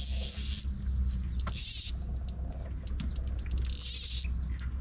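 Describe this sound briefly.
Fly reel's clicker drag buzzing in three short bursts as a hooked snook is played on the fly rod.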